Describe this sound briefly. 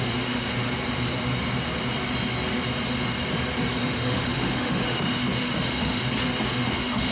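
Wagons of a container freight train rolling past.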